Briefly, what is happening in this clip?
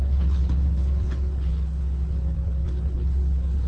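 Kobelco amphibious excavator's diesel engine running steadily, heard from the cab, with scattered knocks and clanks as the bucket digs and dumps canal mud.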